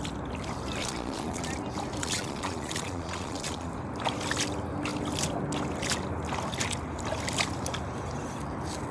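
Shallow river water flowing and lapping around a wading angler's legs, with scattered light clicks and ticks, a few louder ones in the second half.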